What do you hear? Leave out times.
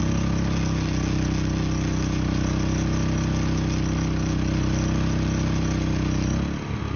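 Flux-core wire welder arc crackling and hissing steadily, with the welder turned down a little from full power, while a Champion 3400-watt inverter generator's engine runs under the welding load.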